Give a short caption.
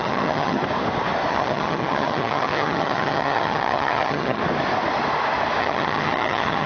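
An Indian Railways WAP-4 electric locomotive sounding its dual-tone horn as it approaches at speed.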